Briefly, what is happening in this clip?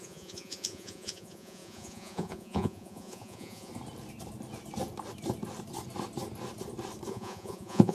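Hand screwdriver driving the mounting screws of a plastic LP gas/CO detector into a wooden cabinet panel: irregular clicks, knocks and scrapes from the screws, the tool and the detector's housing.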